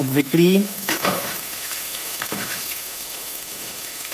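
Hot oil sizzling steadily in a frying pan as meatballs fry, with a few light clicks of a slotted spoon lifting them out to drain.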